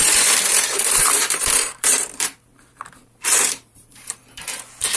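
A pile of coins poured from a small leather coin purse onto a wooden table, clattering and jingling for about two seconds. After that come a few short clinks as the coins are pushed and spread across the table.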